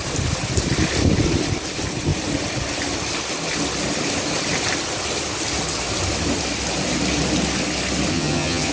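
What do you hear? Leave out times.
Heavy rain pouring down steadily in a downpour.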